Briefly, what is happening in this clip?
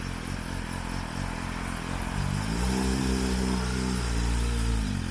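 2022 Suzuki GSX-R1000's inline-four engine idling steadily through a Yoshimura titanium slip-on exhaust.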